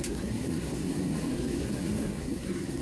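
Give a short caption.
Cabin noise of a Boeing 737-700 taxiing: a steady low rumble from its CFM56-7B jet engines at taxi power, heard from inside the cabin.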